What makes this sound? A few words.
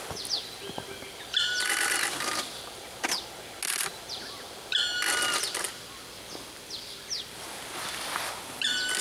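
woodpecker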